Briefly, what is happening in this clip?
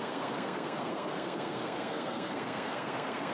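Floodwater of a river in spate rushing and churning past the weir and footbridge, a loud, steady rush of water with no letup.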